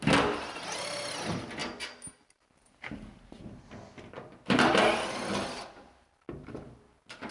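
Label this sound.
impact driver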